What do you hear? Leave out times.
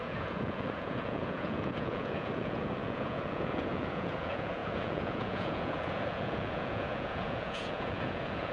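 A diesel-hauled passenger train with two locomotives passing along the line, a steady engine and rail drone that grows slightly louder as it comes by.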